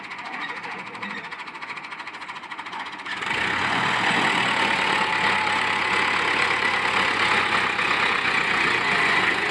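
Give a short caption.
MF 560 tractor's diesel engine idling.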